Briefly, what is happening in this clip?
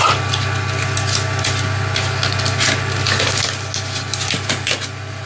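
A plastic mailing bag crinkling and rustling in spells as hands handle it and a small cardboard box, with small clicks and taps from the small parts being handled, over a steady low hum.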